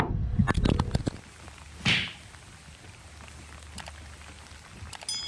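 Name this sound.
rain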